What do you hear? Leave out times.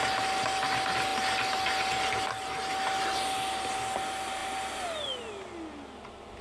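Vacuum cleaner running with a steady motor whine and a rush of suction as its hose nozzle sucks debris out of a stripped-down vacuum cleaner's plastic body.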